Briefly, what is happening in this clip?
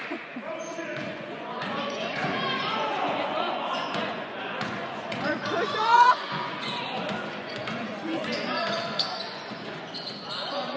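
Basketball dribbled on a hardwood gym floor during a game, the bounces echoing in the hall over the steady voices of players and spectators.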